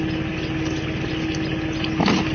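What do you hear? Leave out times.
A small engine runs steadily with a constant hum, under water sloshing and dripping as a fish-trap net is lowered into a canal.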